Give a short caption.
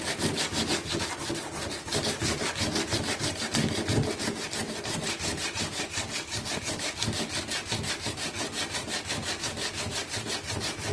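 80-grit sandpaper rubbed back and forth by hand over the blistered paint of an aluminium Ford Mustang hood, scraping away flaking paint and corrosion in rapid strokes.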